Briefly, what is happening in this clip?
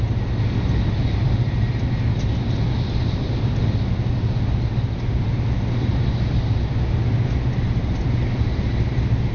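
Steady low rumble of a Shinkansen bullet train running at speed, heard from inside the passenger car.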